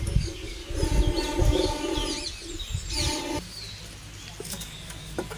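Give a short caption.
A clay pot set down on a clay cookstove.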